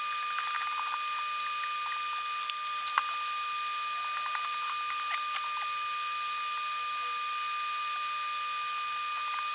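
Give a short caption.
Small clicks and ticks of hand tools and wire being worked at a soldering bench, over a steady high-pitched hum and hiss with no low end.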